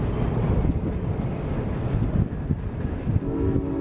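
Passenger coaches rolling past at close range, their wheels rumbling and clattering on the rails. About three and a half seconds in, locomotive 113's Nathan M5 five-chime air horn begins to sound a steady chord.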